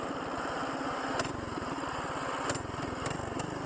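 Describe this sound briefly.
Predator 212 Hemi single-cylinder engine with an aftermarket header, driving a CVT torque converter on a Coleman CT200U mini bike, running at wide-open throttle with a steady high note near its roughly 45 mph top speed.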